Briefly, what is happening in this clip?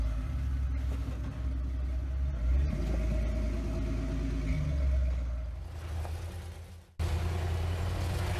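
Engines of off-road 4x4s running at low speed while rock crawling over boulders, with small revs and the odd sharp knock or scrape of tyres and chassis on rock.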